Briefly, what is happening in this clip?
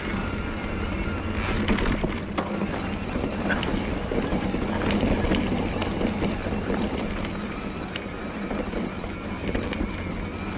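Bosch Performance Line CX mid-drive motor of an electric mountain bike whining steadily under load on a trail climb.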